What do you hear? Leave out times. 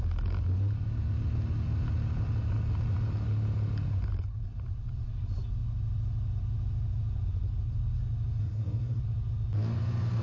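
Side-by-side UTV engine running loud and close, rising and falling in pitch as it is revved several times.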